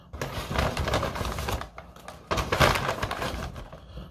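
Brown paper takeout bag rustling and crinkling in irregular bursts as food is pulled out of it by hand, loudest near the middle.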